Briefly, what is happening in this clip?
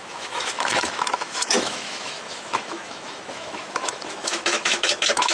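A cat scratching and pawing at paper in a toilet-training seat, in scattered soft scrapes and taps.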